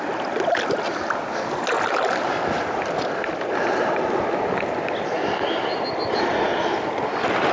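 Small stream running, with splashes and sloshing about a half and one and a half seconds in as a brown trout is released by hand into the water. Near the end the running water becomes louder and steadier.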